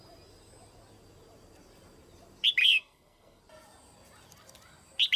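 Female red-whiskered bulbul calling: two short, loud chirping phrases, one about halfway through and one at the very end. This is the female call that keepers play to stir male bulbuls into singing.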